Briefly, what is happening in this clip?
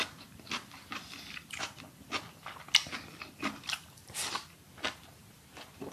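Close-up chewing of braised aged kimchi and pork: wet, crunchy mouth sounds with many short clicks.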